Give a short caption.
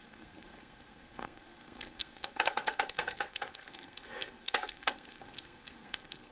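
Siamese kittens suckling on a plush toy squirrel.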